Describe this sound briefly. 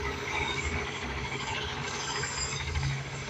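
Freight train cars rolling past, the wheels squealing in several thin, steady high tones over a low, steady rumbling hum.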